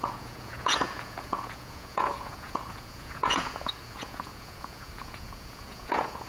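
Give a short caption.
Tennis rally on a hard court.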